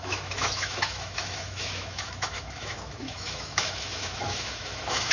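Clear sticky tape pulled from a roll and paper handled: scattered small clicks and crinkles, the loudest just before the end, over a low steady hum.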